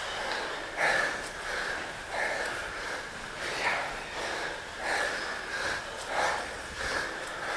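A stair runner breathing hard from the exertion of a tower race, with a deep, noisy breath about every second and a quarter.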